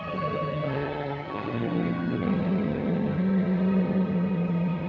String quartet Dominant from Moscow